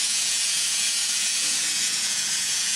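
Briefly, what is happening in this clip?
COLO-800D-06C lab electrostatic powder coating cup gun spraying powder.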